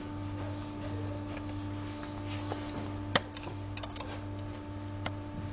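Long screwdriver working a screw on a sensor at a diesel injection pump: a few faint, sharp metal clicks, the loudest a little past halfway, over a steady low hum.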